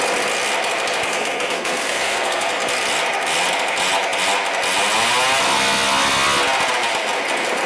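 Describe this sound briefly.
Small single-cylinder petrol engine on a home-built go-kart, fired up from cold with the choke on and running loudly and steadily.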